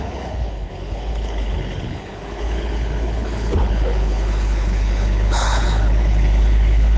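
Force Gurkha 4x4's diesel engine pulling through deep snow, growing steadily louder as it comes closer, with a short hiss about five and a half seconds in.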